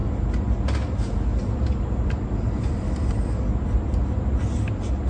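Scattered light clicks and taps from small parts of a cassette deck's tape transport being handled and adjusted, over a steady low hum.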